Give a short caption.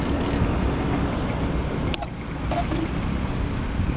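Road traffic at a junction: cars and a truck running close by, heard from a moving bicycle.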